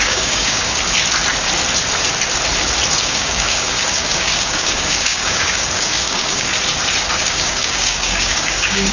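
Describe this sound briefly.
Steady rain falling: an even hiss dotted with the small taps of individual drops.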